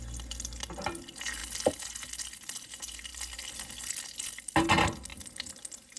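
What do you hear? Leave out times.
Cashews sizzling in ghee in a stainless steel pan, with a steady hiss and a few short scrapes as a spoon stirs them against the pan.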